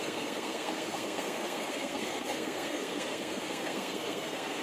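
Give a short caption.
Empty steel iron-ore gondola wagons rolling past close by: wheels on rail making a steady, unbroken rumble and rattle.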